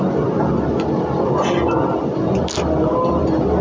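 A few faint clicks and taps of ring light parts being handled while a part is unlocked, the sharpest about two and a half seconds in, over a steady low hum.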